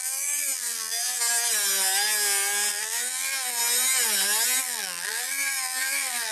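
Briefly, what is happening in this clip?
Dremel rotary tool with a cut-off wheel grinding into a metal disc padlock: a bright hiss of the wheel on the metal over the motor's whine, whose pitch wobbles up and down as the load changes.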